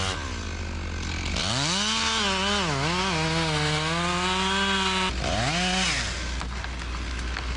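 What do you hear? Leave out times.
Two-stroke Stihl 461 chainsaw revving up and down through a cut.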